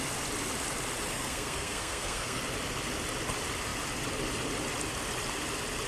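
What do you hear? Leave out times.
Steady rush of river water pouring over a low concrete spillway.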